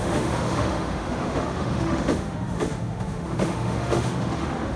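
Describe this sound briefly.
Freight wagons of a quarry stone train rolling directly over a camera lying between the rails: a loud, continuous low rumble of wheels on rail, with many clicks and clatters as the bogies pass over.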